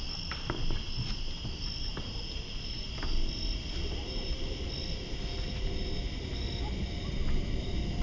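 Crickets chirping steadily in a continuous high pulsing chorus, with scattered small clicks and knocks. A faint low tone comes in about four seconds in.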